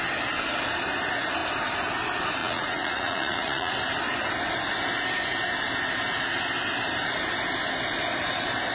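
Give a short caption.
Electric hair dryer blowing steadily with a constant airy hiss as it dries a baby monkey's fur.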